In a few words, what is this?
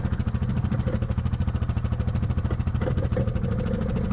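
ATV engine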